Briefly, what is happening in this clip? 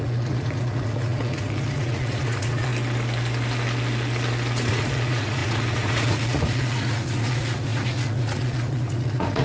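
Tomato meat sauce sizzling in a skillet while cooked rigatoni is added and stirred in, over a steady low hum.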